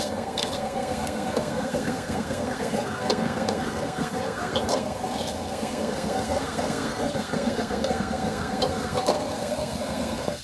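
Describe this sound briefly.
Rice noodles stir-frying in a hot wok: loud sizzling with metal spatula scrapes and clanks against the wok.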